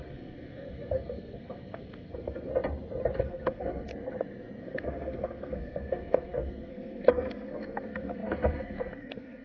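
Underwater ambience picked up by a camera sitting inside a submerged crab pot: a muffled low rumble with many irregular clicks and ticks.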